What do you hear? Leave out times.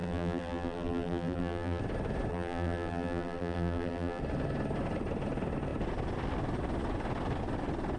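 Helicopter in flight, heard from inside the cabin with the side door open: a loud, steady rush of rotor and engine noise with a thin steady high whine over it, unchanging throughout.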